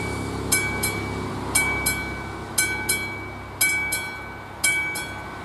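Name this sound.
crossing bell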